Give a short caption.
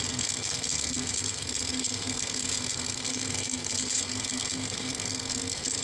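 Steady hiss with constant fine crackling over a low electrical hum from a nest-box webcam's microphone, with no distinct event.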